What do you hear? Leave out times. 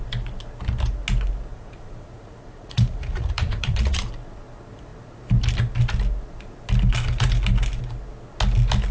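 Typing on a computer keyboard in several short bursts of keystrokes with pauses between them.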